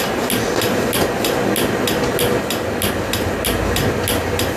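Small 5 V relay clicking steadily as its contacts switch on and off over and over, about three sharp clicks a second.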